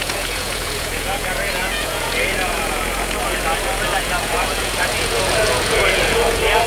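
Indistinct voices talking in the background, a little louder near the end, over a low, steady engine drone.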